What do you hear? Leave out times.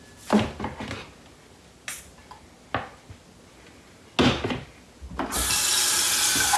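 Utensils clinking and scraping against a pot and bowl.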